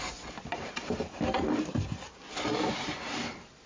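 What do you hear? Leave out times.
Handling noise of ceiling-fan parts in their cardboard and foam packaging.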